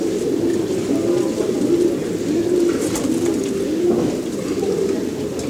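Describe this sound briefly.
Domestic fancy pigeons cooing, several birds at once, with repeated rising-and-falling coos overlapping one after another.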